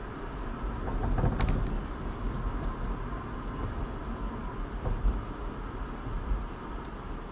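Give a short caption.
Car heard from inside the cabin in city traffic: steady road and engine noise that eases as the car slows from about 30 mph almost to a crawl.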